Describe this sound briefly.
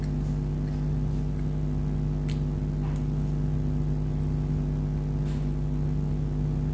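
A steady electrical hum made of several fixed tones, unchanging throughout, with a few faint short clicks now and then.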